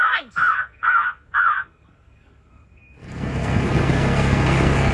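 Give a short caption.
Crows cawing: a run of about five harsh caws, each bending down in pitch.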